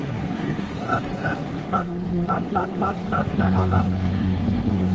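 Cell phone keypad touch-tone (DTMF) beeps as a phone number is dialed: about ten short beeps in quick succession, starting about a second in and lasting about three seconds.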